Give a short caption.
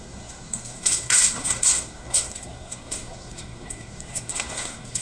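A knife and fork cutting through smoked pork ribs on a foil-lined sheet pan.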